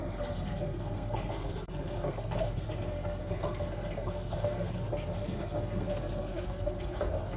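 Soft rustling and pressing of hands dusting a small ball of wheat dough in dry flour and shaping it with the fingers, with faint small clicks, over a steady hiss and a constant hum.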